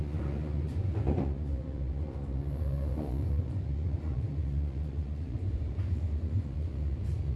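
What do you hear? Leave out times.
Commuter electric train heard from inside the carriage.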